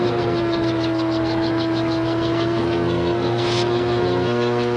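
Gyroplane's engine idling with a steady hum while the spinning rotor blades swish in a fast, even rhythm, as it rolls out on the runway after landing. The hum steps slightly in pitch about four and a half seconds in.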